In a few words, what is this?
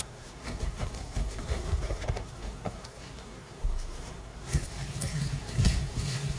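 whisk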